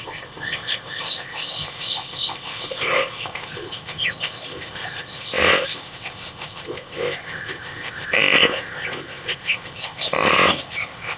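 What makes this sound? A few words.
cattle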